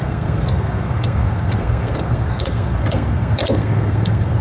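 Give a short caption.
Steel nuts and washers clinking against each other and the stud as they are handled and stacked onto a new wheel stud.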